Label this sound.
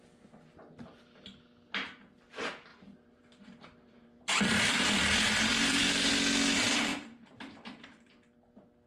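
impact wrench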